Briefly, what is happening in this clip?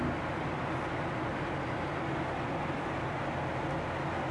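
Steady cabin noise of a Boeing 737-800 at cruise altitude: the even rush of airflow over the fuselage with the low hum of its CFM56-7B engines.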